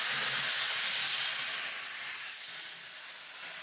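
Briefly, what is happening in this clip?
Mantua HO-scale 2-6-6-2 articulated model steam locomotive running along the layout track under DC power: a steady rushing hiss of wheels and motor with a thin high whine.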